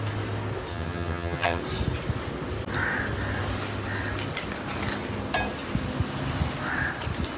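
Scattered sharp clicks and clinks of people eating panipuri at a table set with steel plates. A bird calls briefly twice in the background, about three seconds in and near the end.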